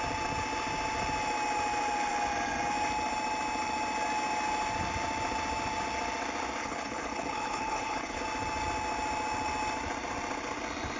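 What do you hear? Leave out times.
Miniature radio-controlled hydraulic CAT 320 excavator's pump motor running with a steady whine, its pitch dipping slightly now and then as the arm and bucket dig.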